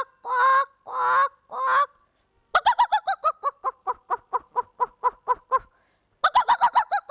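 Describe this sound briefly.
A woman's vocal imitation of a chicken.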